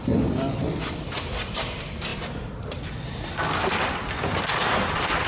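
Plastic water pipe being handled and uncoiled: scattered light clicks and scrapes, then from about halfway a louder stretch of pipe scraping and rustling for about two seconds.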